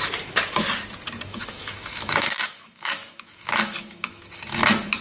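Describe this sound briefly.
Narrow-tipped Japanese carving knife (kuri kogatana) paring and scraping the edges of a wooden cup's handle: a long run of quick, dry, scratchy cutting strokes.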